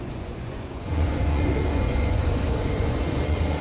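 Singapore MRT North East Line train running, heard from inside the carriage: a steady low rumble comes in about a second in, after a quieter moment with a brief high hiss.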